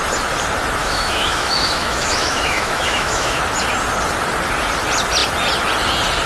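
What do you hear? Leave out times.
Birds chirping in short, scattered calls over a steady background hiss.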